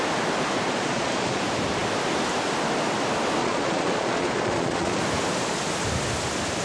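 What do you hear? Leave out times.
Hurricane wind and driving rain.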